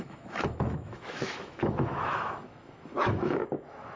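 Hard plastic tool case scraping as it slides out of its cardboard box, with several short knocks of plastic against cardboard and the table.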